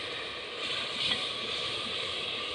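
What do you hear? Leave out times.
Hot ghee and fried onion-garlic-ginger masala in a clay handi sizzling steadily after a splash of water is poured in, sending up steam, the step that turns it into the tadka.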